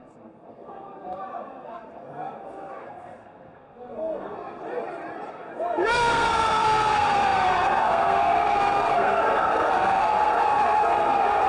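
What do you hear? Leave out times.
Football stadium crowd murmuring with scattered shouts as an attack builds.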